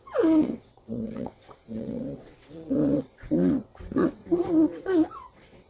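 Six-week-old Pyredoodle puppies play-fighting, making a string of about ten short yips and whines, some falling in pitch.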